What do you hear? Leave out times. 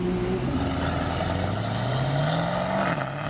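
Performance car exhaust as a sedan pulls away and accelerates hard.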